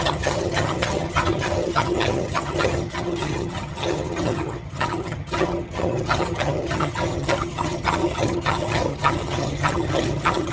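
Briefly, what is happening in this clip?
A cow being hand-milked: quick repeated squirts of milk from the teats streaming into a bucket, one jet after another at a steady rhythm.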